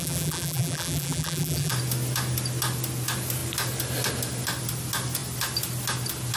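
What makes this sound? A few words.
oven timer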